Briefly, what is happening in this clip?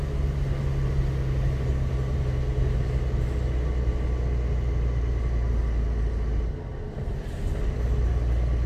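Dennis Trident double-decker bus under way, heard from inside on the upper deck: a steady low engine and drivetrain drone with road noise.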